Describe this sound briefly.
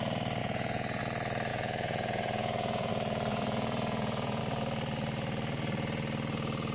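A small engine running steadily at an even pitch, with no change in speed.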